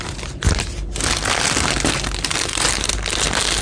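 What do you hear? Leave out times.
Crinkling and rustling of a plastic packet as fly-tying material is handled. A few light clicks come first.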